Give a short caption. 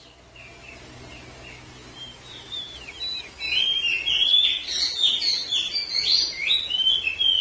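Oriental magpie-robin singing loudly in bouts of varied whistled notes and fast rattling trills.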